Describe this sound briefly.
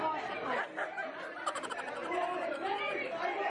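Speech only: several people talking excitedly over one another amid general chatter.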